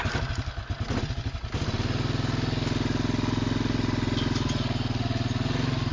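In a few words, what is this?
ATV engine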